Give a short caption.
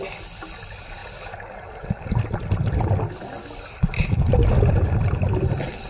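Underwater breathing and bubble noise.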